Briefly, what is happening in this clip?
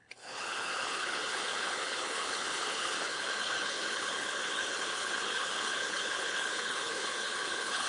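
Electric heat gun running steadily, its fan blowing hot air to shrink marine heat-shrink crimp connectors on the wiring.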